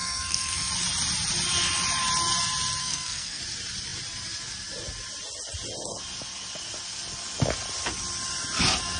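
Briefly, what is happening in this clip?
Model train running on sectional track.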